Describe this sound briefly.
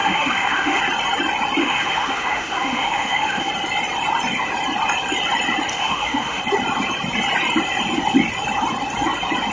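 Fast river rapids rushing steadily over rocks, a continuous churning of white water.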